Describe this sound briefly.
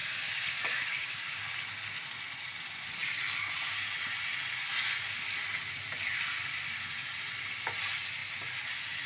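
Chicken and onion masala sizzling as it fries in a pan while a wooden spatula stirs it. The hiss swells and eases with the stirring, and a few light knocks of the spatula on the pan are heard.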